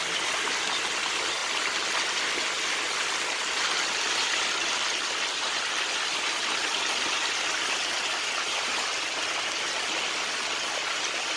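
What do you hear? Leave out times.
Steady splashing and rushing of water in a shallow tank densely crowded with small desi magur (walking catfish) churning the surface.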